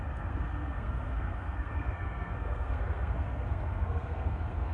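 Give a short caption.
Steady outdoor rumble and hiss from wind buffeting the microphone over moving river water.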